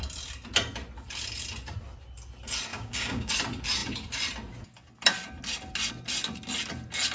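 Ratchet wrench with an 18 mm socket clicking in quick strokes, loosening the lower shock-mount bolt. The clicking breaks off briefly about five seconds in, then goes on at about three clicks a second.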